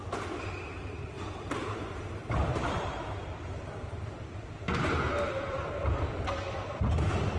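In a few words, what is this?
squash ball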